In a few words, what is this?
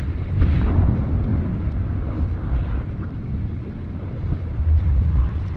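thunder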